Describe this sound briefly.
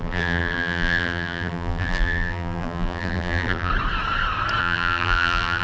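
Honda Accord sedan's 2.4-litre four-cylinder engine revving up and easing off as the car is driven hard through tight turns, heard from inside the cabin.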